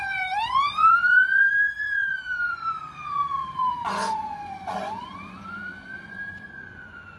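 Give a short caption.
Fire engine's diesel engine rumbling as it pulls out.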